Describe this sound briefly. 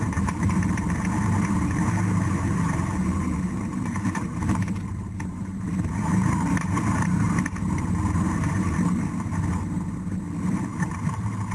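ATV engine running steadily at trail-riding speed, the throttle easing off briefly a couple of times.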